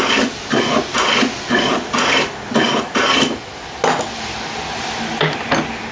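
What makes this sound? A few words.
hand plane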